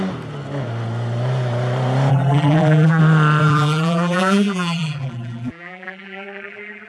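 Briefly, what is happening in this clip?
Rally car engines revving hard on a snow stage, in three separate passes cut together: each engine climbs and drops in pitch over and over as the driver works the throttle and changes gear.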